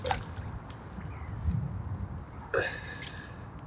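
A carp rig and lead tipped from a baiting spoon on a pole into lake water: a short splash and gurgle just after the start, then water moving around the pole over a steady low rumble.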